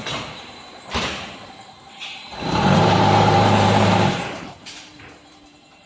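Concrete block-making machine cycling: a few clanks as the tamper head and mould move, then about a second and a half of loud, steady humming rattle from the vibrators compacting the concrete in the mould, which dies away a little after four seconds in.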